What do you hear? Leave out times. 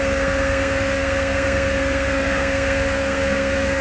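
Steady electrical hum with a constant whine above it, unchanging throughout.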